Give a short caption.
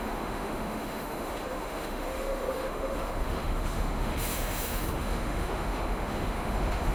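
Steady road traffic noise with a low wind rumble on the microphone during a bicycle ride.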